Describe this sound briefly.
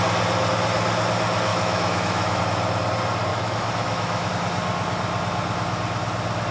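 Colas Rail Freight Class 70 diesel locomotive's V16 engine running at a standstill, with a steady whirr over the engine beat.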